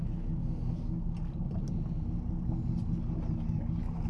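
Boat engine idling with a steady low rumble.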